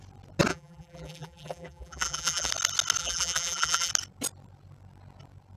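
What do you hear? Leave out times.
A utensil beats egg in a drinking glass.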